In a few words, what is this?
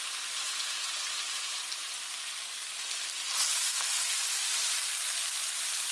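frying food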